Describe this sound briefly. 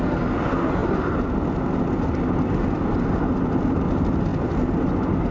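Steady road noise inside a car driving at highway speed: tyre noise on the pavement with a low engine hum.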